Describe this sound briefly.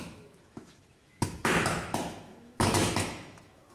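Electrical arcing at a burning pole-mounted distribution transformer.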